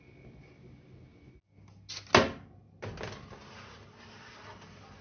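Metal baking tray set down with a sharp knock on an oven's wire rack, then scraping as it is slid in, and a second knock near the end as it is pushed home.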